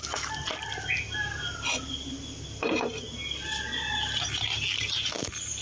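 Chopsticks clicking and tapping against a ceramic bowl as mixed instant noodles are lifted out for plating: a handful of sharp taps spread out over several seconds.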